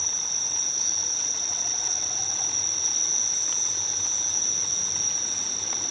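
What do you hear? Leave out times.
Night insects trilling: a steady, high-pitched chorus that holds unbroken.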